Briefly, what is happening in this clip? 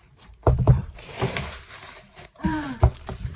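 Plastic packaging and bubble wrap crinkling and rustling in irregular bursts as it is handled and unwrapped.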